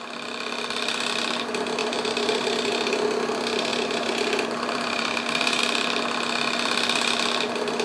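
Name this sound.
stepper motor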